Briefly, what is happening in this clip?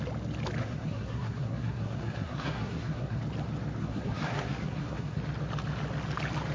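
A small boat's engine running steadily with a low, even drone.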